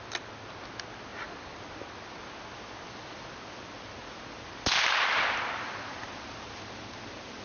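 A few sharp clicks as the homemade rebar-barrelled .22 LR rifle is loaded and closed, then a single gunshot about four and a half seconds in, a sharp crack whose echo dies away over about a second.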